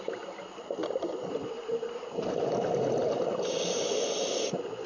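Scuba diver breathing through a regulator underwater: a long rush of exhaled bubbles starts about two seconds in, with a sharp hiss from the regulator near its end.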